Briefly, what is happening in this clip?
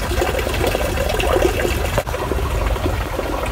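Water trickling and pouring.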